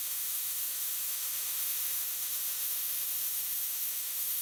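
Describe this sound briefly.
Plasma cutter torch cutting through steel diamond plate: a loud, steady hiss of the compressed-air plasma arc.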